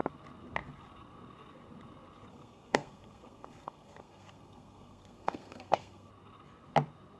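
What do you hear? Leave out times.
Scattered sharp clicks and snaps of a pocket watch's metal case as fingers pry off its snap-on front bezel with the crystal, about eight in all at irregular intervals.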